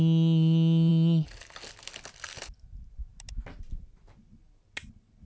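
A man's voice holding one long sung note, cut off abruptly about one and a half seconds in. Then a short burst of crinkling and rustling as the LEGO calendar pieces are handled, and a few sharp light clicks of small plastic pieces.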